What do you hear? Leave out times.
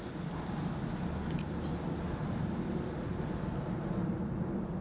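Small cabin cruiser's engine running steadily as the boat manoeuvres, with a slow rise and fall in level.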